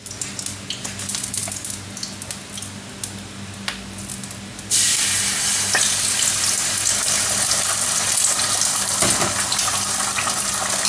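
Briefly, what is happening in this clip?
Eggs frying in hot cooking oil in a nonstick wok.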